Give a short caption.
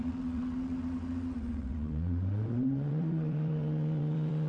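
Volvo race car engine under load on a hub dyno: it holds steady revs.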